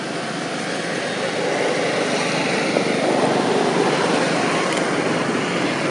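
Steady outdoor rushing noise that swells a little about one to two seconds in, with one sharp click near the start.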